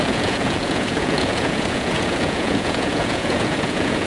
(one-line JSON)
{"title": "Hooker Valley Road, Aoraki Mount Cook National Park, New Zealand - Rain at night inside a van at White Horse Hill Campsite", "date": "2021-06-02 23:41:00", "description": "Night recording of rain, inside a van at campsite nearby Mount Cook.\nZoomH4 in stereo.", "latitude": "-43.72", "longitude": "170.09", "altitude": "772", "timezone": "Pacific/Auckland"}